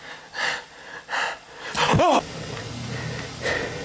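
A person breathing hard, one breath about every three quarters of a second. About two seconds in comes a short, loud voiced gasp whose pitch rises and falls.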